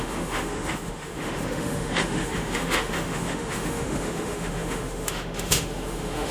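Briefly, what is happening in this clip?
Handheld torch flame hissing steadily as it is swept over freshly poured epoxy resin to pop surface bubbles.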